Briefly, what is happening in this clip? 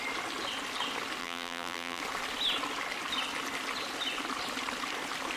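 Water trickling steadily, with short high chirps scattered through it.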